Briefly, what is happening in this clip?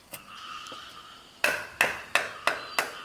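Wooden mallet striking a steel chisel as it cuts a mortise into a timber beam, in runs of rapid sharp blows with short pauses between them. A steady high chorus of calling animals runs underneath.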